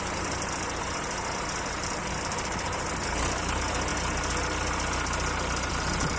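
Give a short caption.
An engine idling steadily.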